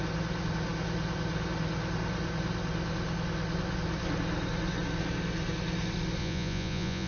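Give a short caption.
Caterpillar C9.3 six-cylinder diesel engine of a 966M wheel loader running steadily at a raised idle during an ARD ignition test.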